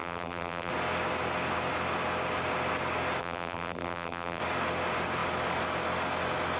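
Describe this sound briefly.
Heavy engine running steadily at constant speed, an unbroken hum of even pitch and level.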